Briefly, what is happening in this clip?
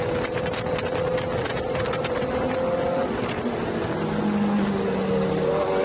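Honda CBR1000RR Fireblade's inline-four engine running at road speed, its pitch dipping and rising a few times with the throttle, under heavy wind rush on the microphone.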